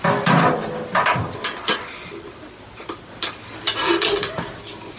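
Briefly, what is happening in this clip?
Berimbau being handled as its wooden bow is bent against the wire, with the gourd resonator attached: irregular knocks and clicks of wood, wire and gourd.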